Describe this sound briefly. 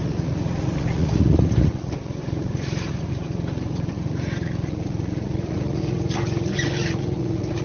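Steady low machine hum running throughout.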